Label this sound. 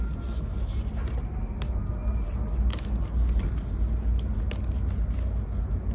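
rooster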